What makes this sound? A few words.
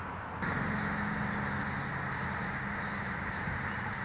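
spray can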